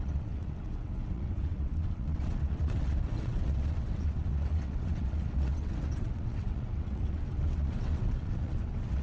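Daewoo coach underway, heard from inside the cab: a steady, loud low engine drone and road rumble.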